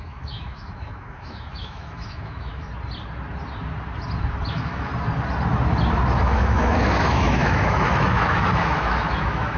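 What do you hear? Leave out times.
Birds chirping.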